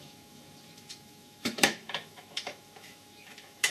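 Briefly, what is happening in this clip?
Scattered sharp clicks and light taps from a hex-bit hand tool working the screws of an air compressor's plastic pump-head cover and from the plastic cover being handled. They come in pairs and small clusters.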